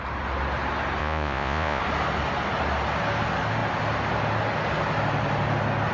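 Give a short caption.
Steady rumble of vehicle engines and traffic-like noise.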